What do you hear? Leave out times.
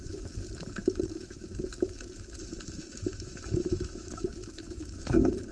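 Underwater sound from a camera held beneath the sea: muffled rushing and bubbling water with many irregular clicks and knocks.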